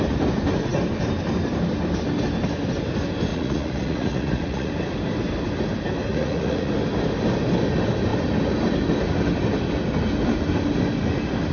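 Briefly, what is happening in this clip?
CSX grain train of covered hopper cars rolling past: a loud, steady rumble of steel wheels on rail, with a faint steady tone running through it.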